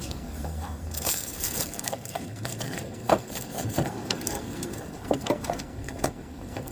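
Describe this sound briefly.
Background ambience with scattered light clicks and taps.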